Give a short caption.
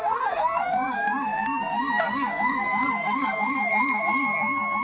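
Fire engine's emergency sirens on an alarm run.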